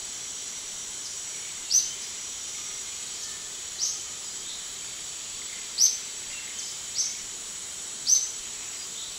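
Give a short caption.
Tropical forest ambience: a steady high insect buzz.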